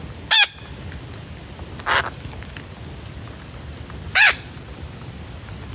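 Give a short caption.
Parakeets giving three short, harsh squawks, the first and third loud.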